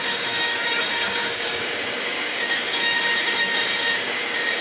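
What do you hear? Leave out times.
A high-speed rotary carving tool with a burr, running with a steady whine while it grinds into the wood of a rifle stock.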